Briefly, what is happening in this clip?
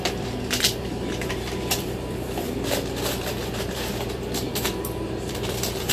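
Cockatoo rummaging with its beak in a paper cup of plastic chain links: irregular clicks and rattles of the plastic links knocking together, over a steady low hum.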